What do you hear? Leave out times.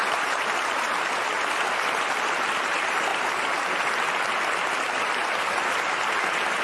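Audience applauding: a dense, steady round of clapping that holds at an even level.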